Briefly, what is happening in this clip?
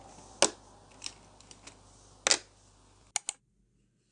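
Stationery being handled at a desk: a soft fabric pencil case rustles open and pens are taken out.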